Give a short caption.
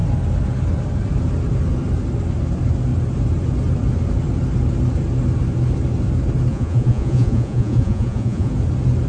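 Combine harvester's diesel engine running steadily at working speed.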